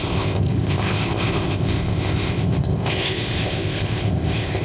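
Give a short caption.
Steady low hum under soft rustling and scraping of fabric bedding, with a few sharper scrapes, as a blanket is moved and handled.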